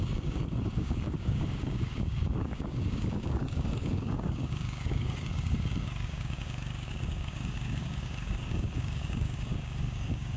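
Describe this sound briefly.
Ecomax 12 hp walk-behind power tiller running steadily under load as its rotary tines dig through sod and soil.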